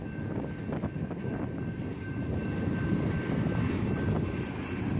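Freight train cars rolling past at a grade crossing: a steady, loud rumble of steel wheels on rail, with a few sharp clanks in the first couple of seconds and a faint steady high tone above it.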